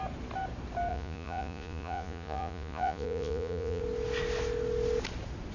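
Touch-tone telephone being dialled: about seven short keypad tones in quick succession. A little past halfway a steady ringing tone on the line follows as the call rings through; it breaks off briefly near the end and starts again.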